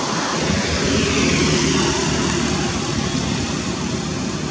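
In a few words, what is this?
background noise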